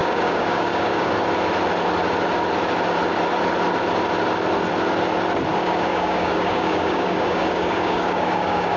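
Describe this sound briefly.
Steady road noise of a car cruising at highway speed, heard from inside the cabin: an even rush of tyres and wind with a constant engine hum.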